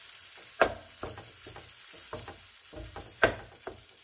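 Wooden spatula knocking and scraping against a nonstick wok while stir-frying rice, over a faint sizzle. Two sharp knocks stand out, about a second in and again about three and a half seconds in, among lighter taps.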